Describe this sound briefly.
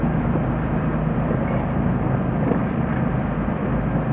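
Steady low rumble of a fishing boat's engine mixed with wind and water noise on the open sea, with no change in level.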